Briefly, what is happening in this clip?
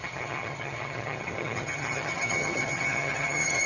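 A metal lathe's tool bit cutting inside a scooter's clutch bell, re-grooving its inner surface.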